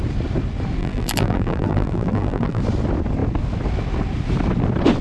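Strong wind buffeting the microphone over the wash of a sailboat moving through choppy water. Two short sharp clicks come about half a second and a second in, and a fainter one near the end.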